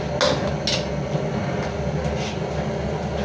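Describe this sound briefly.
A cooking utensil clanking against a pan several times as squid that has released a lot of water is stirred.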